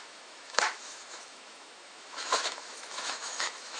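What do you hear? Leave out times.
Fabric of a cat play tunnel rustling and crinkling as the cat moves inside it and a hand works at the fabric.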